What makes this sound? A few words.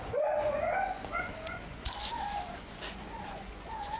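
dog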